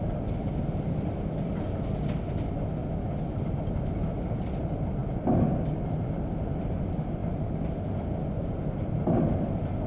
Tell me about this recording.
Filling an entire train with cement. The train conductor was saying very bad words !